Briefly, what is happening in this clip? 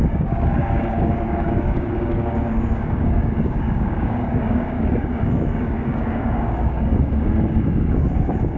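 Two display helicopters flying in formation, their rotors and engines heard at a distance as a steady drone that swells and fades a few times as they manoeuvre.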